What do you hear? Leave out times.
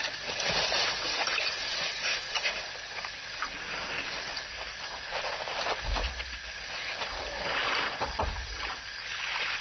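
Water sloshing and splashing at a waterhole as African elephants drink and move along the edge, with scattered small clicks over a steady high-pitched whine.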